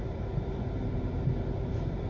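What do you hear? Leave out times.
Street traffic outdoors.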